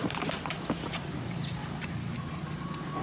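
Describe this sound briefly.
Litter of puppies suckling from their mother.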